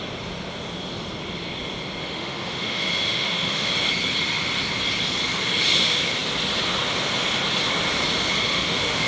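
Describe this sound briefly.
U.S. Air Force A-10 Thunderbolt II's twin TF34 turbofan engines whining steadily at taxi power, with a high steady whistle over the rush of the jet exhaust.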